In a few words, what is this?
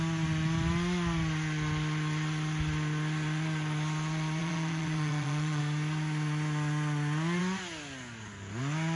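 chainsaw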